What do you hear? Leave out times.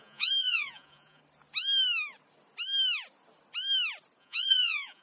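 Domestic cat meowing over and over.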